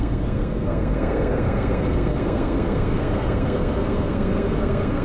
paris, rer station, val de fontenay
in as subway station - train leaves, another arrives
cityscapes international: socail ambiences and topographic field recordings
Fontenay-sous-Bois, France